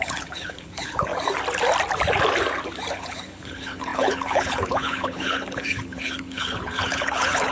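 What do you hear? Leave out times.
Water sloshing and lapping close by, louder in two spells, over a faint steady hum.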